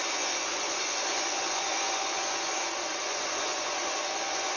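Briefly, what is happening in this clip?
CNC machining center vertical-turning the bore of a pump housing: the rotary table spins the part at 200 rpm against a 500 mm long tool under coolant spray, giving a steady, loud hiss of cutting and spraying coolant with faint whining tones.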